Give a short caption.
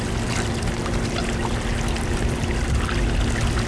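River water running and trickling, with a steady low hum underneath and a few brief low thuds.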